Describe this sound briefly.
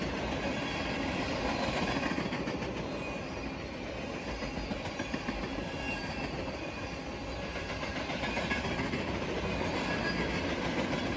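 Freight cars of a manifest train (covered hoppers, tank cars and centerbeam flatcars) rolling past close by: a loud, steady rumble of steel wheels on the rails.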